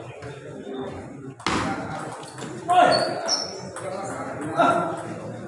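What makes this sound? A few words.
table tennis ball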